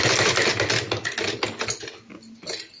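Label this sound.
sewing machine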